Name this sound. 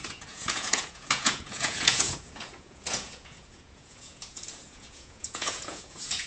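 paper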